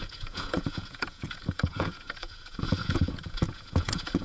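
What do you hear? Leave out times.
Lapierre Zesty TR 4.9 full-suspension mountain bike rattling over a rough, wet, leaf-covered trail on a fast descent. Irregular knocks and clatters come from the bike and its tyres striking the ground.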